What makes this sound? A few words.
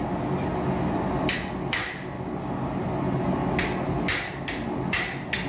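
hammer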